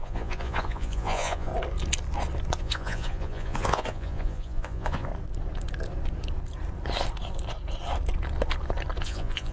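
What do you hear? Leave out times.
Close-miked eating sounds: biting and chewing soft food, with many small mouth clicks throughout.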